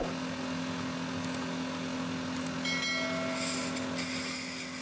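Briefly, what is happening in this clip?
Small lathe running with a steady motor hum while a hand-held cutter turns a brass part.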